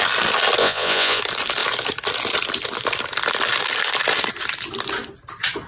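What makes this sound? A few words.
foil bag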